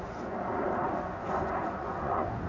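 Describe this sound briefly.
Boeing 737-400 airliner flying over at about 3,300 ft: a continuous jet-engine rumble from its CFM56 turbofans.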